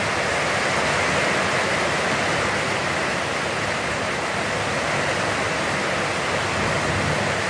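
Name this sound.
rain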